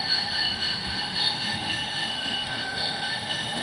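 HO-scale VIA LRC model train running along the layout track: a steady high-pitched whine of several tones over the rolling noise of the wheels.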